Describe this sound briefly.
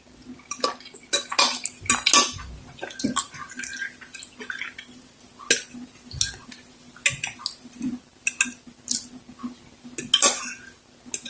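Metal fork clinking and scraping on a glass plate, with soft chewing between the clicks.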